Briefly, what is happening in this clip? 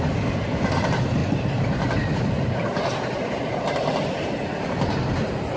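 Train cars rolling past close by, wheels clicking steadily over the rail joints.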